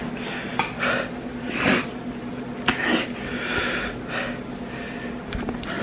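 Sniffling and hard breathing in short breathy puffs every half second to a second, the reaction of people whose mouths and noses are burning from extremely spicy ramen. Two or three light clicks are heard among the breaths.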